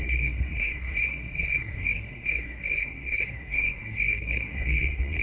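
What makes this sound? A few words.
cricket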